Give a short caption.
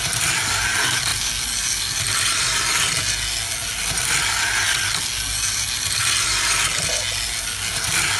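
N-gauge model motor unit driving a tiny bus round a tight oval of model track, with a steady high-pitched whir and the rattle of small wheels on the rails.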